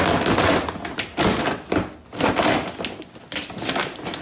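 A plastic sack of water-softener salt pellets being gripped and pulled open, the plastic crinkling and crackling in irregular bursts.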